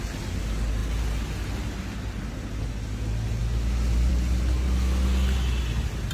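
A motor vehicle's engine running close by, a low rumble that builds over a few seconds and drops away near the end, over a steady hiss. A light click sounds just after the rumble fades.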